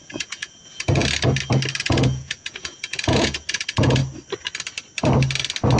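Dry leaf litter and twigs crackling under footsteps, a burst of fine crunching about once a second.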